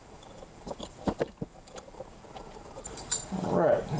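A few light metal clicks and taps as a cutting bit is handled and swapped in a desktop CNC router's spindle collet, the sharpest pair about one and a half seconds in. A short vocal sound comes just before the end.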